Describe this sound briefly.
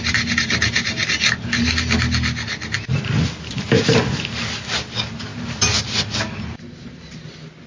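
A small metal engine cover's flange being scraped clean with a hand scraper.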